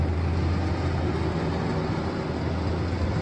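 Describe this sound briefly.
Small ferry's diesel engine running steadily with a low hum, heard from the open car deck while the hydraulic bow ramp is raised.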